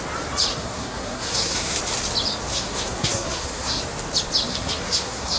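Small birds chirping over and over in short, high notes, several a second, over a steady low background rumble, with one brief low thump a little past two and a half seconds in.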